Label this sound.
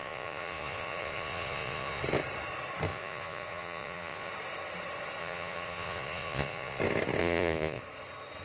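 hand mixer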